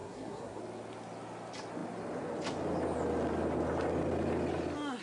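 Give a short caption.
Heavy diesel engines of bulldozers running steadily with a low rumble.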